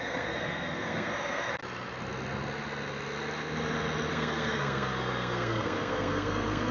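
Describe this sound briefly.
Kubota M6040SU tractor's four-cylinder diesel engine working under load, its pitch dipping and rising several times as it drags a rotary tiller through flooded mud, with the sloshing of churned mud and water under it. The sound changes abruptly a few times.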